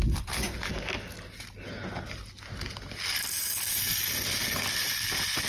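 Small craft pieces being handled at a table: a low thump right at the start and scattered clicks. From about three seconds in comes a continuous rattling hiss of many small pieces shifting together.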